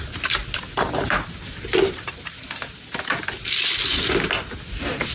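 Plastic bottles set down one after another into a clear plastic storage basket: several light knocks and clatters of plastic on plastic, with a short rustle about four seconds in.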